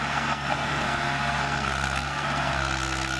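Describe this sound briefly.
Heavy diesel engine running steadily as a crawler excavator works a sand pile beside a dump truck, its low drone swelling slightly at times under load.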